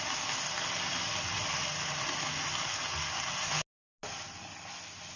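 Shredded cabbage, carrot and onion with chicken sizzling and bubbling in chicken stock in a frying pan, a steady hiss. The sound cuts out briefly a little past halfway and comes back quieter, the stock now nearly cooked off.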